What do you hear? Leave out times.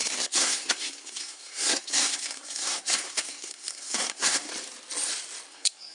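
Irregular scraping and rubbing strokes, some single and some in quick runs of several.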